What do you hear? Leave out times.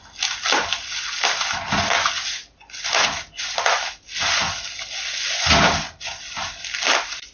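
Bubble wrap crinkling and rustling as a packed item is unwrapped by hand.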